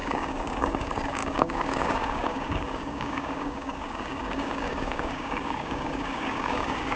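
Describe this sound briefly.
A bicycle riding over a loose gravel dirt track: its tyres crunch and rattle over small stones, over a steady rushing noise that swells and dips a little, with a few sharp ticks.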